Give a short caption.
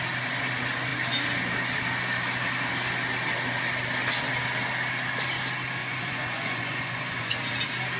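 A 36-inch industrial ceiling fan running steadily at speed, its motor giving a steady low hum. A few sharp clinks sound over it.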